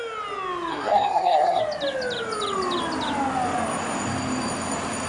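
Fire engine siren rising quickly and then slowly falling in pitch, twice.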